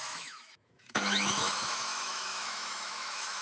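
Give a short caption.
Miter saw running and cutting wood.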